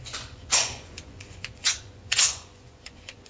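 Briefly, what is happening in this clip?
Pistol shots, eight loud cracks each with a short ringing echo.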